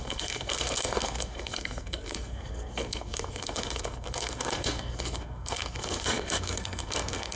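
Plastic packaging crinkling and rustling as it is handled, in many quick irregular crackles, with some tearing; near the end a wipe is pulled from a soft pack of antibacterial wipes.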